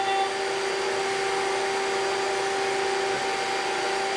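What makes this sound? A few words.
router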